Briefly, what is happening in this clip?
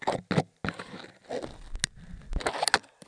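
Snow crunching and scraping right against the camera.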